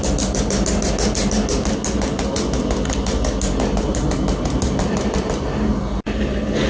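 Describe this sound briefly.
Fine-mesh metal sieve tapped by hand to sift flour.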